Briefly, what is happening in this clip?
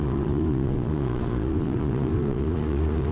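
Sailboat's engine motoring steadily under way, a constant low drone with no change in speed.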